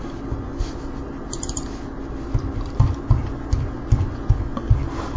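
Scattered clicks of a computer keyboard and mouse, coming in a quicker run in the second half, over a faint steady hum.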